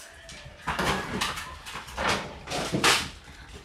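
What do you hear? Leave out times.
Shiba Inu puppies at play.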